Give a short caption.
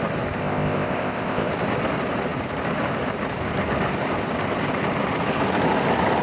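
Heavy rain falling on a car's roof and windows, heard from inside the cabin as a steady rushing noise.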